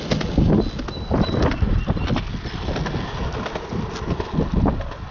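Footsteps of a person walking on a path, about two steps a second, with wind rumbling on the microphone.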